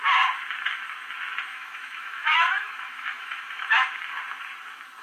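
Cylinder phonograph playing back the 1890 recording of Florence Nightingale's spoken voice: faint, narrow-sounding speech under heavy steady surface hiss, with three louder bursts, growing quieter over the last couple of seconds.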